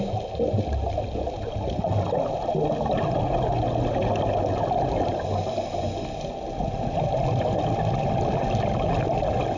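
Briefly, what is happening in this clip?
Scuba breathing heard underwater: a steady gurgling rush of exhaled regulator bubbles.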